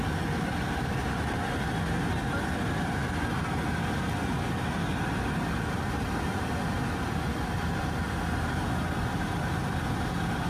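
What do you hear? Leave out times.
Steady jet-airliner cabin noise inside a Boeing 757-200: a constant engine and airflow drone with a few faint steady tones, holding the same level throughout.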